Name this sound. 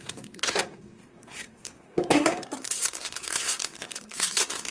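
card pack wrapper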